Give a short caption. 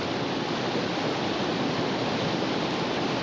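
Whitewater rapid on a creek: a steady, unbroken rush of churning water pouring over and around rocks.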